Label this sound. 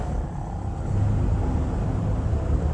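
background rumble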